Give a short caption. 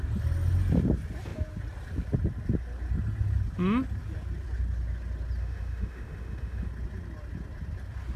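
A vehicle rumbling and jolting over rough ground, with many irregular knocks and bumps over a deep, uneven rumble.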